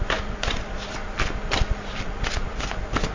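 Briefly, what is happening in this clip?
A deck of tarot cards being shuffled by hand.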